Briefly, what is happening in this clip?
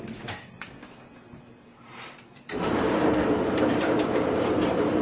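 A few clicks and knocks.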